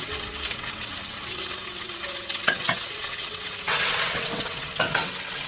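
Two perch sizzling as they fry in hot oil in a pan, with a steady hiss and a few sharp clicks of the spatula against the pan about two and a half seconds in and again near the end. The sizzle grows louder about three and a half seconds in.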